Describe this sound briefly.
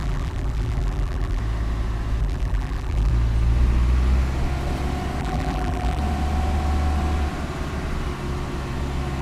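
Game-drive vehicle engine running as it drives along, its low note shifting a few times.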